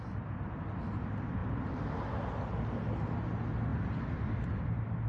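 Steady low outdoor background rumble, of the kind distant road traffic makes.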